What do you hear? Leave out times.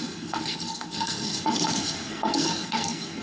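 Spatula stirring fenugreek, cumin and mustard seeds around a metal pan as they roast.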